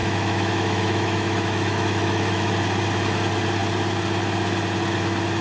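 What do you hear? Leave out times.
1972 Kenworth dump truck's diesel engine running steadily at idle while the PTO-driven hoist raises the steel dump bed.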